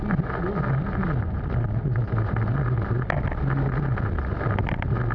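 Heavy rain pelting a moving car's windshield and roof, a steady wash of noise under a dense crackle of drops, with one sharper crack about three seconds in.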